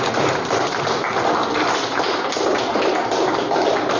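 Audience applauding: many hands clapping in a steady, irregular patter for the winners as they are called up.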